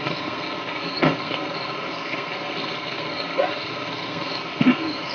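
Steady hiss of food frying in a wok over a lit gas burner, with a sharp knock about a second in and a fainter click at the start.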